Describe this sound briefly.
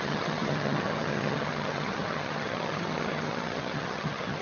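Small waves breaking and washing onto a sandy beach, mixed with wind rushing over the microphone, at a steady level.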